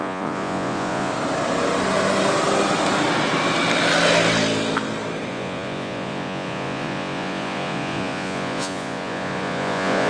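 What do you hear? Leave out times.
Road traffic passing close by.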